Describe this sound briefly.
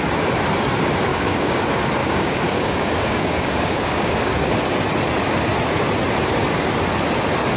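The Sandy River, a fast silty meltwater river, rushing over rocks close by: a steady, even roar of water.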